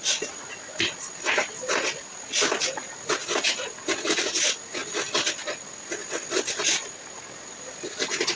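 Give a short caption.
Kitchen knife slicing raw chicken breast on a wooden chopping board: irregular light taps and knocks of the blade on the board, with a few sharper knocks.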